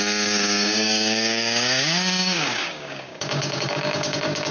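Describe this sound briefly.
Small mini motocross bike engine revved hard over and over during a burnout, rear wheel spinning in loose dirt.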